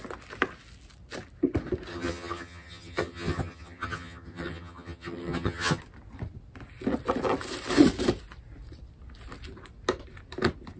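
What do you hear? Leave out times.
Wrapping and packaging crinkling and rustling as a leather handbag and its wrapped strap are handled, in irregular bursts with small clicks and taps.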